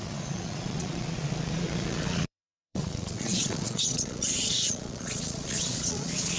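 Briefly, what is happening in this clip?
Baby long-tailed macaque screaming in distress as an adult female holds it down on the ground.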